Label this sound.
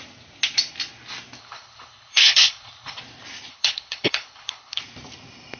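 torque wrench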